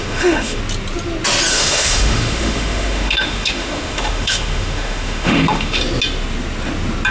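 Scattered metal clicks and clinks of a hand tool on the bolts of a Chevrolet Spark's CVT transmission filter as it is fastened in place, with a short hiss about one and a half seconds in.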